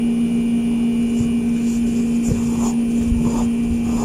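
Needle and embroidery thread drawn through cloth stretched in a hoop: a few faint, short scratches and rustles. They sit over a steady low hum.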